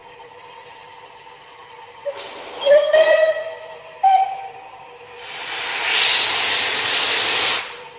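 Steam locomotive whistle: one long blast rising slightly in pitch, then a short higher toot, followed by a loud hiss of steam blowing from the unrebuilt Bulleid Pacific's open cylinder drain cocks for about two seconds.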